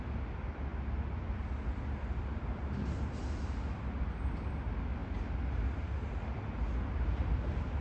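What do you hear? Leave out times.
New York City Subway J train pulling into an elevated station, its low rumble growing louder as it nears.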